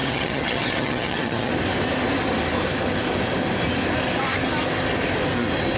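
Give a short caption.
Freight train of coal cars led by diesel locomotives, coming closer and passing.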